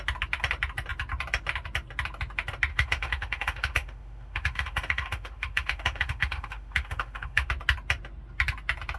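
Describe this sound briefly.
Steady typing on a modded Keychron K6 mechanical keyboard with Feker Matcha switches and Akko Wave ASA keycaps, its case dampened with a silicone pour and PE foam: a dense run of keystrokes broken by a few short pauses.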